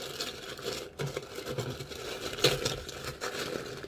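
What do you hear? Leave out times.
Tissue paper rustling and crinkling as it is unfolded by hand inside a cardboard gift box, irregular and louder now and then.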